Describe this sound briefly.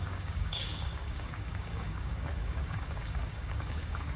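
Fish cakes sizzling in hot frying oil in a metal pan, a steady crackling hiss. A few sharp clicks of metal tongs against the pan come now and then as pieces are turned.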